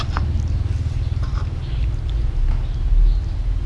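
A spoon and chopsticks scrape and click faintly against a wok as noodles are lifted and mixed, over a steady low hum. A short high squeak comes right at the start.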